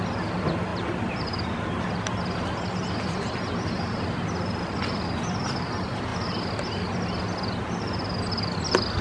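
Outdoor wildlife ambience: a high, falling chirp repeated about twice a second from a calling bird or insect, over a low steady hum. A click and a short low thump come near the end.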